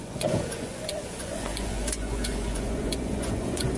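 Car's turn-signal indicator ticking evenly, a little under two ticks a second, inside the cabin. There is a short knock about half a second in, then from about a second and a half the low rumble of the engine and tyres comes up as the car pulls away from a stop.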